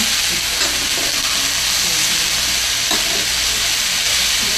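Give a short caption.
Chicken and frozen mixed vegetables frying in oil in a skillet: a steady sizzling hiss, with a few sharp clicks of a metal spatula against the pan as the food is stirred.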